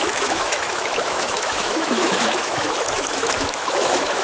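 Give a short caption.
River current rushing and gurgling over a shallow, stony riffle: a steady wash of water with small splashes.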